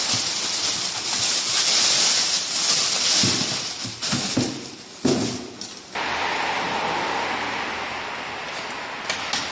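Plastic packaging rustling and crinkling as a replacement wing mirror is pulled out of its bag and box, followed by a few knocks and a sharp clack of the mirror housing being handled, about five seconds in. After that a steady hiss carries on, with two small clicks near the end as the mirror is offered up to the door.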